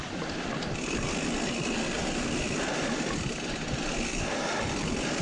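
Mountain bike rolling along a dirt singletrack: steady tyre noise on the dirt with scattered small clicks and rattles from the bike.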